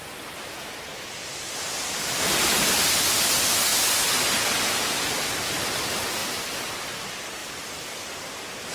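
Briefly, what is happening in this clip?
Sea surf.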